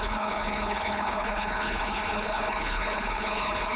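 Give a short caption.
Racing kart engine running at speed on a track. The note holds steady with slight dips.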